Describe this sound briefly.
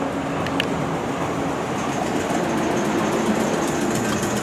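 Class 455 electric multiple unit running slowly into the platform.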